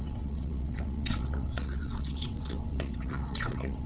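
Close-miked biting and chewing on a barbecued pork rib, with short, irregular mouth clicks and smacks.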